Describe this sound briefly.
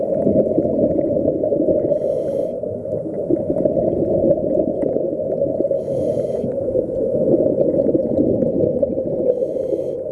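Muffled underwater rush as heard through a camera in a waterproof housing.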